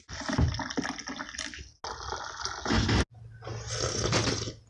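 Hot coffee poured from a French press into a ceramic mug, a splashing pour that breaks off abruptly a couple of times, then a sip from the mug near the end.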